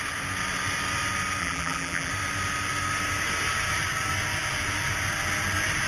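Two-stroke Polaris snowmobile engine running steadily while the sled rides along the trail, heard from a helmet-mounted camera, with an even rush of wind and track noise over it.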